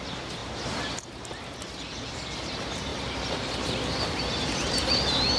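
Outdoor ambience: small birds chirping over a steady background hiss that slowly grows louder.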